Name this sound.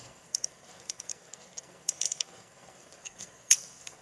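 metal parts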